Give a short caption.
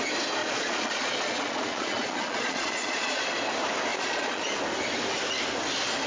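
Double-stack container cars of a freight train rolling past: a steady rumble of steel wheels on rail with clacking and short, high wheel squeals.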